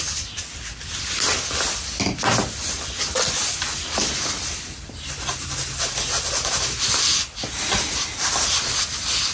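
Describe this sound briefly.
Knife blade slicing through 550 paracord: faint rubbing and scraping with scattered sharp clicks.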